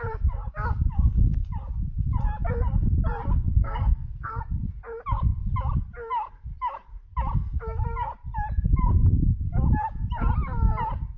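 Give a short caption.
Pack of hounds baying in full cry on a fox, several voices calling over one another in quick repeated bays and yelps, over a heavy low rumble.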